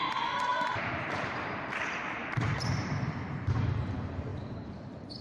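Volleyball players' voices shouting in an echoing gymnasium for about the first second, then the reverberant hum of the hall with a few ball or foot thumps and some short, high squeaks.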